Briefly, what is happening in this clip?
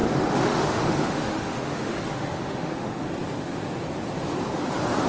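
Ocean surf breaking on a sandy beach.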